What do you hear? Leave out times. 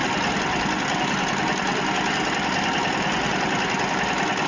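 Hightex single-needle flatbed lockstitch sewing machine with wheel feed, needle feed and a driven roller foot, running steadily while stitching a shoe upper.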